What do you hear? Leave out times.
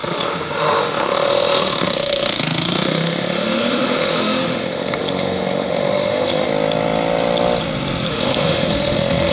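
Motorcycle engine revving and pulling away.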